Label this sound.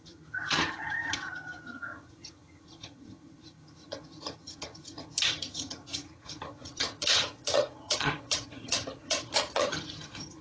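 screwdriver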